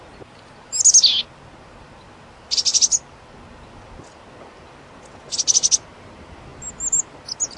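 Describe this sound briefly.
Songbirds singing.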